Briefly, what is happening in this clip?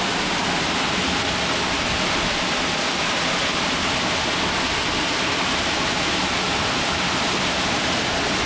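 Waterfall heard at close range.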